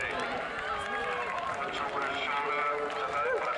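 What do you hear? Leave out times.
Spectators at an athletics track shouting and cheering runners on toward the finish of a 1500 m race.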